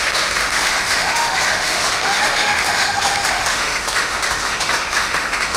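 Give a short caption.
Congregation applauding.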